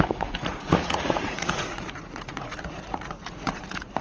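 Paper flour bag rustling with light knocks and scrapes of a measuring cup as flour is scooped into a plastic tub. The sounds are busiest in the first couple of seconds and grow sparse after.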